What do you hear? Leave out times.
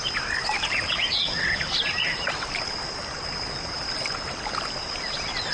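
Outdoor nature ambience.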